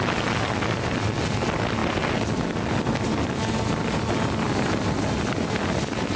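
Hubsan quadcopter's electric motors and propellers running steadily in flight, with a low hum, heard through the drone's own onboard camera microphone and mixed with wind rushing over it.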